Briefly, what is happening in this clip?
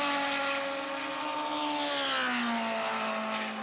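Group C sports-prototype race cars going by at speed. The engine note drops in pitch several times as they pass, one after another.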